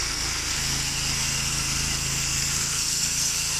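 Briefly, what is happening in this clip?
Homemade band sawmill running on its small engine, the band blade sawing lengthwise through a Paulownia log in one continuous pass.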